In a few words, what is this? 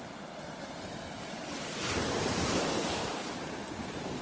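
ocean waves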